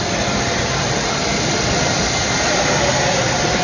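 Small electric quadcopter whirring steadily as it hovers and flies overhead, against the constant background noise of a large indoor hall.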